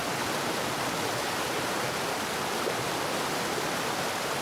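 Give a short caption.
Steady, loud rushing noise of a debris flow.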